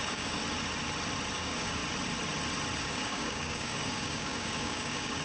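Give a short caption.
Clausing 5914 variable-speed metal lathe running, its 2 HP three-phase drive giving a steady mechanical hum.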